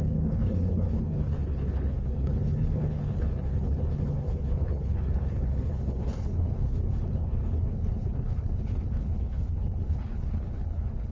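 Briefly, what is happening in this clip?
Car driving, heard from inside the cabin: a steady low rumble of engine and tyres on the road.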